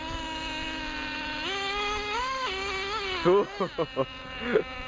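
HSP Monster 1/16 RC monster truck's small two-stroke nitro engine buzzing at high revs, its pitch rising and falling as the throttle is worked. About three and a half seconds in come a few quick rev blips with fast swoops in pitch.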